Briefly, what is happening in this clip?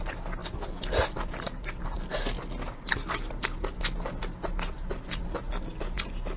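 Close-up chewing and crunching of fried long green chili peppers and water spinach: a dense run of irregular wet crunches, with a few louder bites.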